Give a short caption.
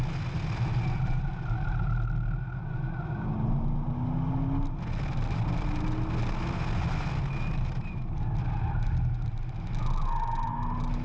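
A car's engine under hard acceleration through an autocross run. The revs climb again and again, about eight rising sweeps, with short tire squeals through the corners.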